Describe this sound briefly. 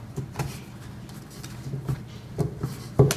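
A wheelchair tire's rubber bead being worked onto its metal rim by hand: irregular clicks, taps and rubbing as the tire is pushed and tucked around the wheel.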